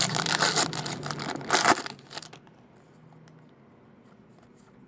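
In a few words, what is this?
card pack wrapper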